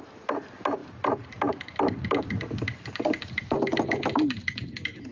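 Hammer blows on the wooden frame of a Red River cart: seven sharp, even strikes at about three a second, then lighter, irregular taps and one more hard knock about halfway through.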